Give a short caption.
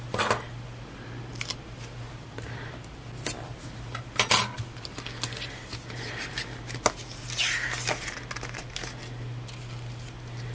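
Paper planner stickers being peeled from their backing and sticker-book sheets being handled and leafed through: scattered small paper clicks and crinkles.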